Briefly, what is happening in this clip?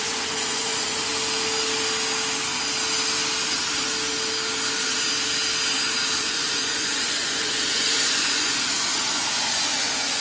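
Scale MD 600N RC helicopter with a model gas turbine and an electric ducted fan for the tail, in flight.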